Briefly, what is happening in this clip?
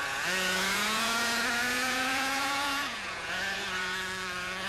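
Small two-stroke nitro engine of a Smartech RC buggy revving up and down over and over as the buggy accelerates and slows.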